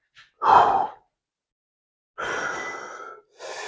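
A weightlifter's heavy sigh about half a second in, then two hissing breaths, one after the other.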